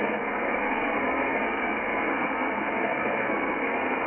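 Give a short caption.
Shortwave receiver static: a Yaesu FTdx10 in upper sideband giving a steady, thin hiss of band noise as it is tuned across an empty stretch of the 17 MHz band.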